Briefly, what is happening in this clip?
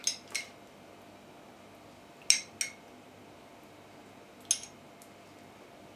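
A metal spoon clinking against the rim of a glass of juice as juice is spooned out.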